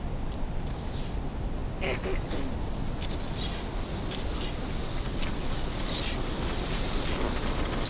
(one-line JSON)
{"title": "Gammlia Forest, Umeå - Skiiers out on a Sunday in Gammlia Forest, Umeå", "date": "2011-01-23 11:41:00", "description": "Passing from right to left on a slight downhill, the cross country skiers pass with sounds of the skis swishing and their poles pinging.", "latitude": "63.83", "longitude": "20.29", "altitude": "64", "timezone": "Europe/Stockholm"}